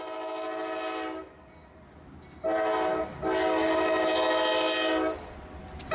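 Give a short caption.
CSX diesel freight locomotives sounding their air horns for a grade crossing. The intermodal train blows long blasts over its engine and rolling cars, the horn's pitch dropping as the locomotive passes.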